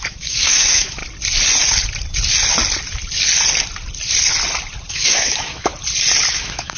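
Muddy pond water sloshing and splashing in a steady rhythm of about one splash a second as a steel bowl is dipped and scooped through the shallow water.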